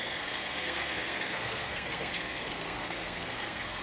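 Engine and road noise of a moving vehicle heard from inside its cabin, a steady drone.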